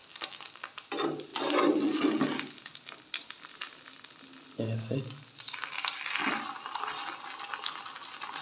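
Egg omelette frying in oil in a steel frying pan, with a steady sizzle that grows fuller in the second half. A slotted spatula scrapes and clicks against the pan as the omelette is lifted and folded.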